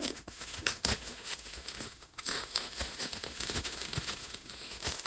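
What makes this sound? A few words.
plastic wrap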